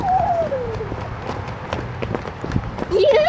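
Running footsteps on a dirt path and pavement, irregular quick steps. A high voice calls out in a long falling tone about half a second in, and a high voice cries out again near the end.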